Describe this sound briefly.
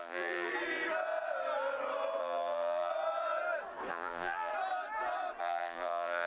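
A crowd of many voices singing and shouting together.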